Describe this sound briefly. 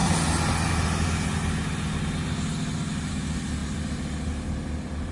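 GWR Class 166 diesel multiple unit pulling out of the station.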